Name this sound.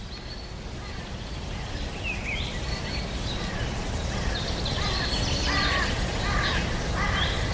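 birds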